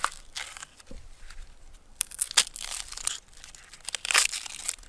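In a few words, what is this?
knife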